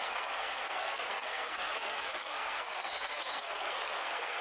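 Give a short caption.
Outdoor nature ambience.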